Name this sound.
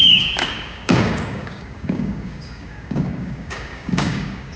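marching footsteps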